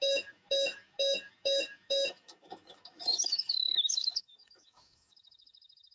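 A short note repeated evenly about twice a second, like an alarm-clock beep, stopping a little over one and a half seconds in. It is followed by a bird's brief warbling chirp and then a faint, fast, high trill.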